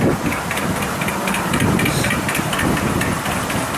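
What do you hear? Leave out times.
Bolinder-Munktell BM 1052 boat engine running with a steady, even firing beat.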